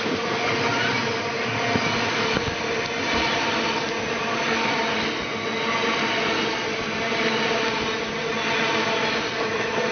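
Covered bogie hopper wagons of a GB Railfreight coal train rolling past close by: a steady rumble and rattle of wheels on the rails, with a faint steady whine mixed in.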